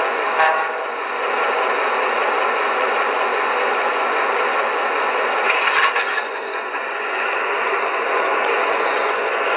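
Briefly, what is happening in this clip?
MTH RailKing FM Trainmaster O-gauge model diesel locomotive's sound system playing a steady diesel engine rumble through its small speaker, with wheel and track clatter.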